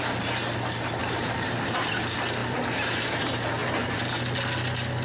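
Hydraulic demolition crusher's jaws crushing reinforced concrete: irregular cracking and crunching of breaking concrete over the steady drone of the excavator's diesel engine working under load.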